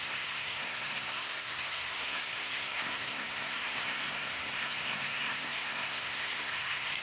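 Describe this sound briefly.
Pork-wrapped potato sticks sizzling in a bubbling sauce in a frying pan.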